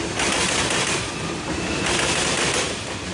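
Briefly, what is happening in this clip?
Railroad cars rolling past on the track.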